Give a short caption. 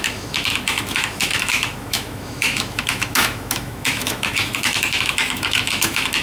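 Continuous fast typing on a 1998 HCL mechanical keyboard with Cherry MX Black switches: linear, non-clicky keys striking in quick succession, with a few short pauses.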